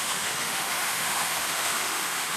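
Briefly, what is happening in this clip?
American Flyer S gauge model trains running on steel track.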